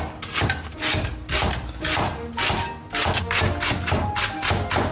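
Cleaver slicing a Chinese green onion stalk on the bias on a thick wooden log-slice chopping board: a quick, even run of knife strikes against the wood, about four or five a second.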